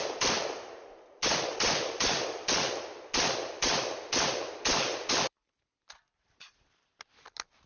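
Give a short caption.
Strings of semi-automatic gunshots fired in quick succession, each shot ringing out.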